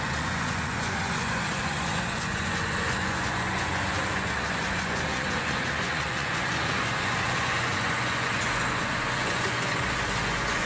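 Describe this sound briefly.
Heavy diesel machinery running steadily: a low, even engine hum, idling, from the trucks, crane and generator working a pile-unloading site.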